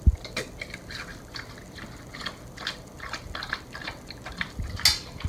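A Weimaraner–Labrador mix dog licking and lapping raw egg from a stainless steel bowl: many small wet clicks of tongue and mouth, with a few low knocks and one sharper clink near the end.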